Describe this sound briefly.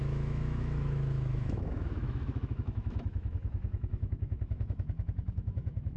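CFMOTO 850 ATV engine running and revving unevenly.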